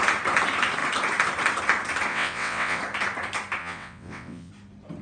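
Small audience applauding, the clapping fading out about four seconds in.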